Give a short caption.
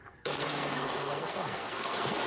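Wind buffeting the microphone on a kayak at sea. After a cut, scattered small splashes and knocks at the water's edge as the kayak sits in the shallows.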